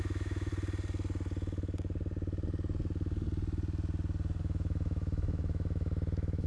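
Off-road motorcycle engine idling steadily, an even rapid putter of firing strokes that holds one pitch with no revving.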